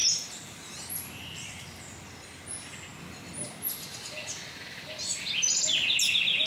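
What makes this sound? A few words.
bird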